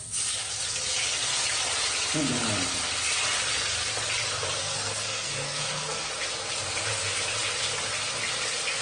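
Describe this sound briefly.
Marinated chicken wings deep-frying in hot oil in an iron kadai.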